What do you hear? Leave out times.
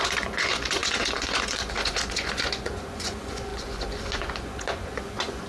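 Plastic sauce pouch crinkling as hands squeeze and handle it.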